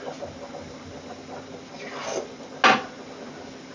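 A single sharp knock of a hard object, about three seconds in, over faint kitchen room sound with a low steady hum.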